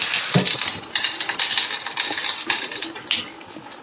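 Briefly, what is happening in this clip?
Frying pan sizzling, with a couple of knocks of pan and plate.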